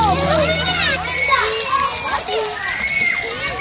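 Many children's voices calling and shouting over one another on a busy playground. A steady low hum runs underneath for the first second and a half.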